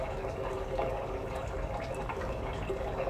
berlin, pflügerstraße: gully - the city, the country & me: gully
the city, the country & me: august 20, 2010